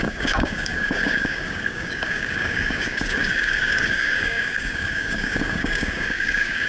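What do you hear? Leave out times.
Mountain bike riding along a dirt trail: tyre rumble and frame rattle.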